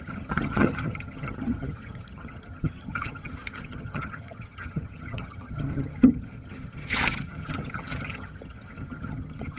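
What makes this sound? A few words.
water splashing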